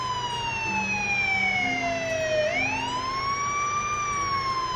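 Police car siren in a slow wail: the pitch falls steadily for over two seconds, rises again quickly a little under three seconds in, then starts falling once more.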